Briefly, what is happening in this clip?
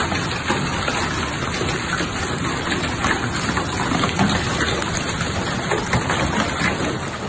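Hail coming down hard, a dense steady roar of hailstones pelting the ground.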